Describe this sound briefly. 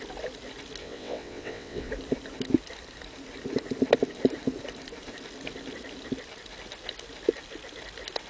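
Underwater ambience picked up through a compact camera's housing.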